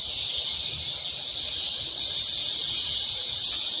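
Steady, high-pitched chorus of insects droning continuously in the woods at dusk.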